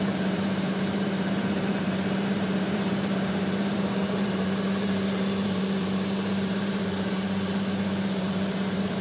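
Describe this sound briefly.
A heavy machine tool machining a large rotating steel shaft under flowing coolant. It makes a steady low hum over an even hiss that does not change.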